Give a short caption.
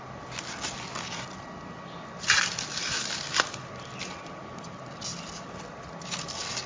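Handling noise on a workbench: irregular bursts of rustling, scraping and crackling, with a few sharp clicks, as the hot-wire foam cutter's metal frame and handle and the styrofoam block are moved about on a cutting mat. A faint steady whine runs underneath.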